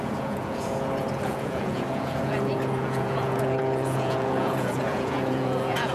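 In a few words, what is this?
motor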